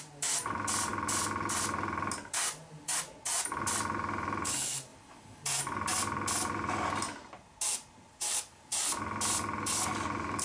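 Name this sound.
airbrush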